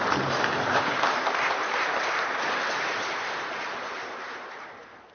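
Hall audience applauding, loudest in the first couple of seconds and dying away toward the end.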